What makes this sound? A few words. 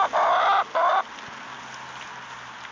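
chicken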